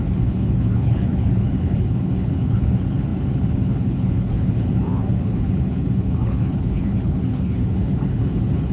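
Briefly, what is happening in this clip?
Cabin noise of a Boeing 737-700 with CFM56-7B engines on descent, heard from a window seat over the wing: steady engine and airflow noise with a hum.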